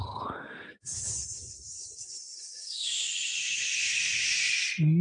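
A person's voice making wordless vocal sounds: first a rough, grunting exhale. Then comes a long breathy "shh" hiss that slides down in pitch and cuts off. A steady hummed tone starts just before the end.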